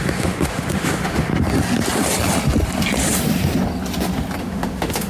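Irregular taps and knocks with a short rustle about two seconds in, dying down after about four seconds: handling noise as the phone filming is moved about.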